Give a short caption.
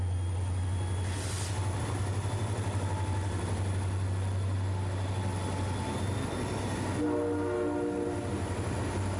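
Freight train passing close by.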